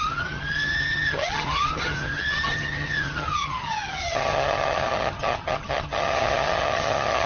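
Police car siren heard from inside the patrol car, wailing in slow sweeps that rise and fall. About halfway it switches to a steady blaring tone of several notes, then sweeps down and back up again near the end, over low engine and road rumble.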